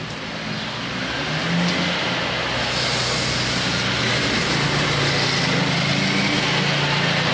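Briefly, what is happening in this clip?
City street traffic: motor vehicles running and passing with a steady low engine hum, swelling and fading.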